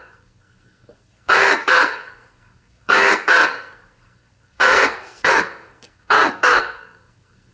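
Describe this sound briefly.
Common raven calling.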